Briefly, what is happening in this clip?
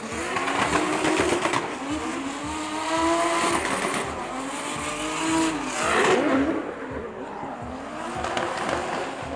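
Two drift cars sliding in tandem, their engines revving up and down under hard throttle while the rear tyres spin and smoke. The engine pitch rises and falls repeatedly.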